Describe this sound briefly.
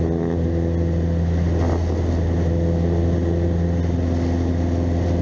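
Cessna 172N's four-cylinder Lycoming piston engine and propeller running steadily in flight, heard inside the cabin as a constant low drone.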